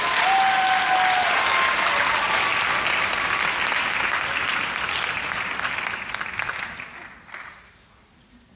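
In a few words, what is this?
audience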